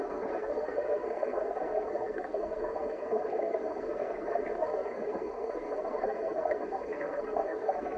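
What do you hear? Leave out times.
Stream water flowing, heard from underwater.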